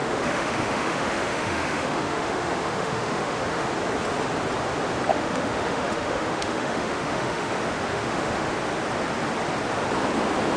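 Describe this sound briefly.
Steady rushing of a mountain trout stream's riffles and small rapids.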